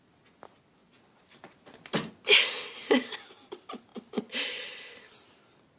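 Rustling and scrabbling with several sharp knocks as a kitten clambers down a cloth curtain and drops to a wooden floor, starting about two seconds in.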